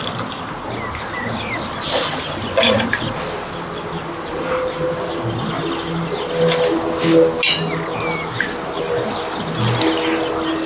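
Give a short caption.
Birds chirping over quiet outdoor cooking sounds: a whole cabbage turned with a fork in a steaming pot on a wood-burning stove.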